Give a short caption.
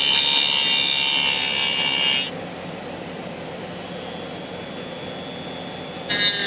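Handheld rotary tool with a cut-off wheel grinding into the glider's wooden tray, cutting hot enough to scorch the wood.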